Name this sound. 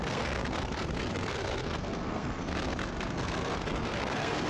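wind noise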